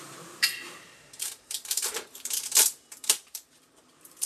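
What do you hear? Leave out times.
Plastic casing of a Canon iP2770 inkjet printer being pried open: irregular sharp clicks and snaps of the plastic catches and parts.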